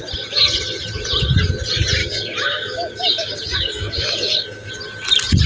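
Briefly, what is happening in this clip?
Many small birds chirping and twittering steadily, with scattered low dull thuds.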